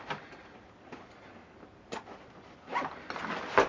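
A nylon backpack being handled: its zipper is drawn around a compartment and the bag is folded open flat, with scattered clicks, knocks and fabric rustle. It gets louder about three seconds in, with the sharpest click near the end.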